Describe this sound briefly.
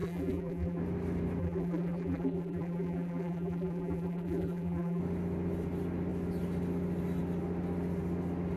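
Class 170 Turbostar diesel multiple unit running at speed, heard from the gangway between carriages: a steady diesel engine drone over wheel-and-track rumble.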